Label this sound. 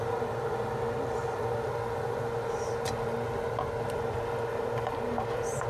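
kitchen noise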